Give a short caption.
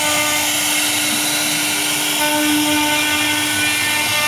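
CNC router spindle running a V-carving bit through a fibreboard (MDF) sheet: a steady high whine and cutting hiss, with a lower hum that keeps dropping out and returning as the bit moves along.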